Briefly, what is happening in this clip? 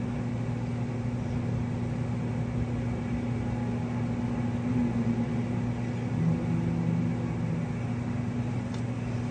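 A steady low mechanical hum.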